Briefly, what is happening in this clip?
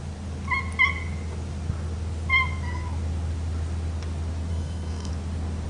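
Domestic cat meowing.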